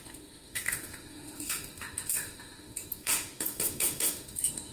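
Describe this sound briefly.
Steel spoon tapping to crack eggs over a glass bowl, clinking against the shell and the bowl: scattered sharp clicks.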